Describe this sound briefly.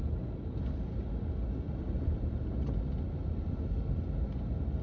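Car cabin noise while driving slowly: a steady low rumble of engine and tyres.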